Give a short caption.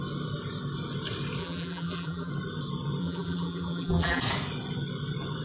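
Liquid running steadily, like a stream of water poured into a bowl of flour for dough.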